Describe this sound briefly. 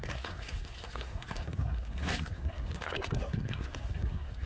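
Shallow seawater sloshing and splashing around the hands, with scattered sharp clicks and knocks of oyster shells being handled and pried loose.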